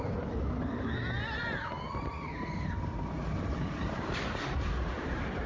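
A theme-park ride vehicle rumbling loudly through a dark section. Riders' voices cry out briefly early on, and there is a sharp hit or click a little before four and a half seconds in.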